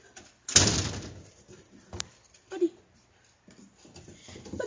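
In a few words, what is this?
thud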